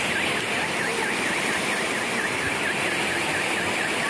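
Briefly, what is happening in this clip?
Floodwater rushing in a loud, steady torrent, with a car alarm's high warble repeating rapidly over it.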